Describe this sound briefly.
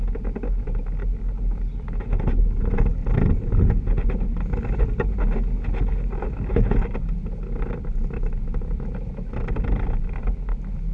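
Jeep engine running at crawling speed on a rough dirt trail, with frequent knocks and rattles from the body jolting over bumps.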